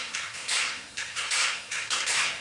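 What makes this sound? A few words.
slats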